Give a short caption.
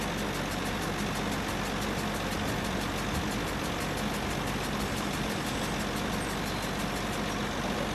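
Wheel loader's six-cylinder Deutz diesel engine running steadily.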